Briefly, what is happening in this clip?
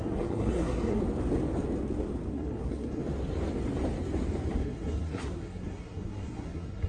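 R32 subway train approaching and running in along the platform.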